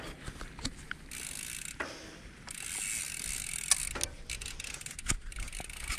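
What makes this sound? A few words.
wind noise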